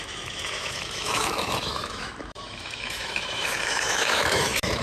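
Small plastic toy pickup truck's wheels rolling and scraping over rough concrete as it is pushed by hand: a gritty rolling noise that swells about a second in and again near the end.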